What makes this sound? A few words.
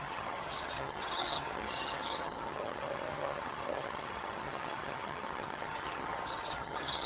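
songbird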